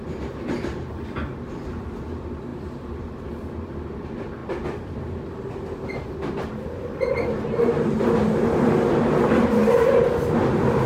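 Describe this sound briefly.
Toei Mita Line 6300-series subway train running between stations, heard from inside the car: a steady rumble of wheels and traction motors with a few steady hums.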